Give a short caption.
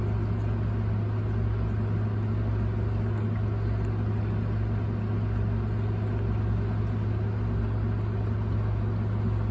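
Steady low electrical hum with overtones, like a motor or appliance running.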